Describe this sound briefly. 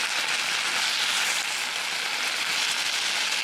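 Bacon sizzling in a skillet over a small wood-burning twig stove, a steady hiss.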